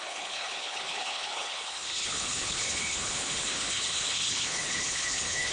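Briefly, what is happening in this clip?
A power tool's motor spins up with a rising whine and runs steadily.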